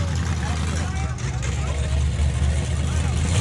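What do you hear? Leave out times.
Pickup truck's engine revving hard through a mud pit, its pitch rising and falling.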